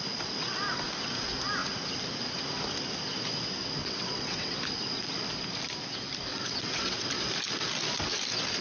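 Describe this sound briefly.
Stiff, spiky pineapple leaves rustling and crackling with sharp snaps as pineapples are picked from the plants by hand.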